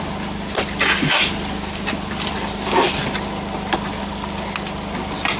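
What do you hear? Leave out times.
Light clicks and scrapes of plastic cutlery on a foam plate as meat is cut and eaten, scattered and irregular.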